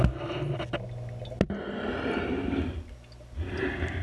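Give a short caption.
Aquarium water heard through an underwater camera housing: uneven gurgling and sloshing with sharp knocks and scrapes as the housing touches the tank decorations, over a steady low hum.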